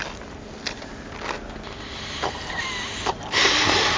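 A man chewing a big bite of crusty bread sandwich: faint, scattered mouth clicks, then about a second of loud rustling noise near the end.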